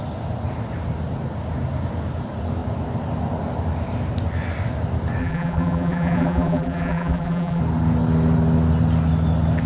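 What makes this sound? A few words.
crow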